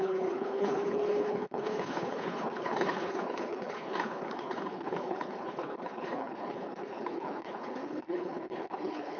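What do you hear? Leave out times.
Cabin noise of a New Flyer city bus under way.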